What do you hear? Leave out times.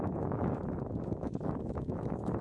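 Gusty wind buffeting the microphone, a rumbling rush that swells and eases.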